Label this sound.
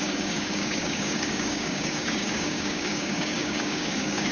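frying pan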